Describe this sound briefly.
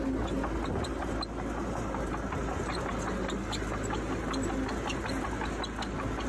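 Diesel engine of earthmoving machinery running steadily under work, with frequent small clanks and rattles.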